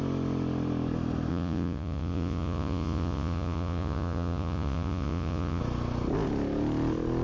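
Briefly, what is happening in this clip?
Husqvarna 701 Supermoto's single-cylinder four-stroke engine running under way, with wind noise on the helmet microphone.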